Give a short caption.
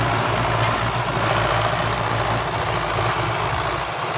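Four-cylinder diesel engines of Belarus 510 tractors running steadily as they pull a heavily loaded sugarcane trolley.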